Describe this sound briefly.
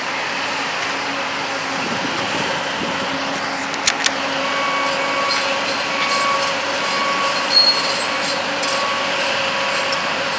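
Heavy construction machinery running with a steady diesel drone.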